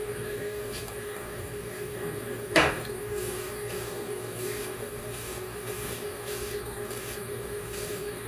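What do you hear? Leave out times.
A steady mechanical hum at one pitch, broken by a few sharp knocks and clicks.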